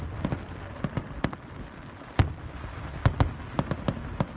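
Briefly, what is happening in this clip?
Aerial fireworks display: shells bursting in an irregular string of sharp bangs and cracks.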